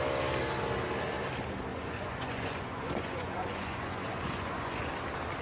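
Steady road traffic noise heard from a moving bicycle, with one short click about two and a half seconds in.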